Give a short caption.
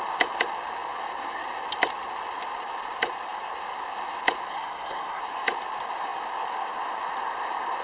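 Light, irregular metallic clicks of a small hex key working the cap screws of a Mile Marker manual hub lock as they are tightened by hand, over a steady hiss.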